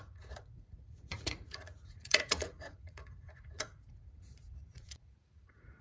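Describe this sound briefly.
Irregular metal-on-metal clicks and scrapes of needle-nose pliers gripping and turning the stub of a broken alternator tensioning bolt as it backs out of its thread.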